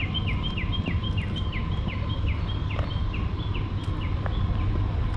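A bird calling a rapid series of short whistled notes, each sliding down in pitch, about three or four a second for some five seconds.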